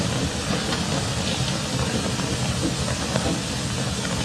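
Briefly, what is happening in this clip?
Steady hiss and low hum of an old optical film soundtrack, with scattered clicks and crackles through it.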